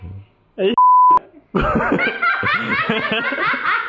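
A loud, steady beep about a second in, a censor bleep over a spoken word, then a woman laughing hard and without a break for the rest.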